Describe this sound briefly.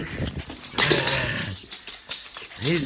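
Small dog giving several short, arched barks and growls as it lunges at a dangled shoe, with scuffling and rustling throughout.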